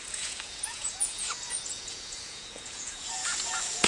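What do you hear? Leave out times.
Birds chirping.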